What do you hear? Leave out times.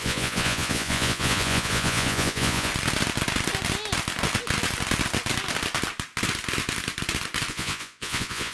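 Ground firework going off, throwing sparks and stars.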